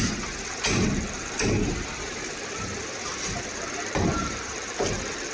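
A large curved butcher's knife chopping a whole chicken on a wooden tree-stump block: five heavy chops, three in quick succession in the first two seconds, then two more about four and five seconds in.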